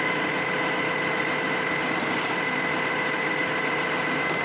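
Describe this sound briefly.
Heil Retriever garbage truck stopping.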